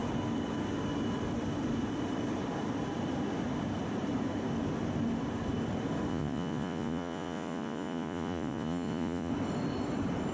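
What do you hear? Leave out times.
E2-series Shinkansen train running slowly past a station platform, a steady rolling rumble that holds level throughout.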